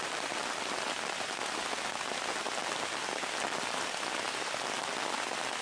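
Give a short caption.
Steady rain falling, an even hiss with no rhythm.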